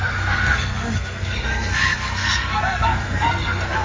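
Many children's voices calling and shouting across a football pitch in short, overlapping cries, over a steady low rumble.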